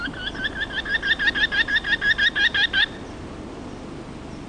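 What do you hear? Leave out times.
Merlin calling.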